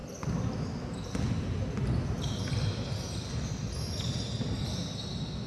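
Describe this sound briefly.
A basketball dribbled on a wooden court, the bounces echoing around a large hall.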